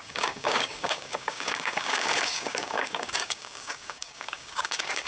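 Plastic packaging crinkling and crackling as it is handled, in irregular clusters of sharp crackles that thin out after the middle, with a few more about four and a half seconds in.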